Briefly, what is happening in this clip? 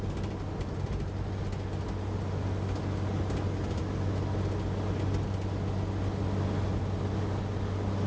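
1941 Dodge military panel truck driving at a steady speed, heard from inside the cab: the flathead six engine's steady drone with road and wind noise, and noise from a driver's door that needs adjusting.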